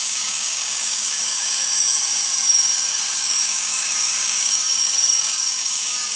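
Foot-pedal-controlled rotary grinder spinning a 36-grit abrasive sanding roll, grinding steadily inside the cast-aluminum exhaust port of an LS cylinder head. It makes a steady high whine over a hiss of grinding.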